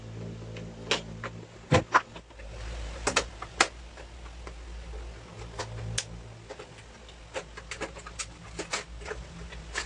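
Handling noise: scattered sharp clicks and light knocks of objects being picked up, turned and set down, over a low steady hum.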